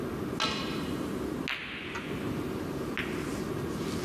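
Snooker balls clicking: three sharp clicks spaced roughly a second or more apart, the middle one loudest. These are the cue tip striking the cue ball, then the cue ball knocking into the reds, then a lighter ball contact.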